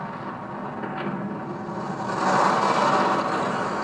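Film trailer soundtrack heard through room speakers: a rushing swell that builds about two seconds in, peaks a second later and eases off toward the end.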